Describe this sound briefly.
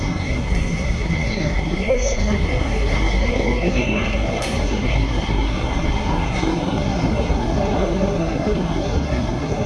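MTR Tuen Ma line metro train pulling out of the station behind the platform screen doors: a steady rumble with thin whining tones over it.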